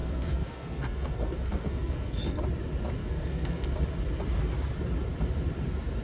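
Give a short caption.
Cabin noise of a moving vehicle on a mountain road: a steady low rumble of engine and tyres, with a few light knocks and rattles.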